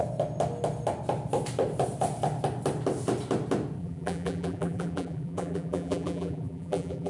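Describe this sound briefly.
Rubber mallet tapping a ceramic wall tile into its bed of tile adhesive.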